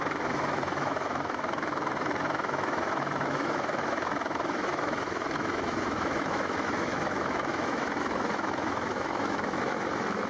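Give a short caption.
Sikorsky CH-53 heavy-lift helicopter hovering low and close by, its rotors and turbine engines making a loud, steady noise.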